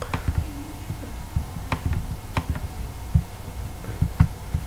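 Computer mouse clicking: about five sharp, irregularly spaced clicks while controls are selected in the editor.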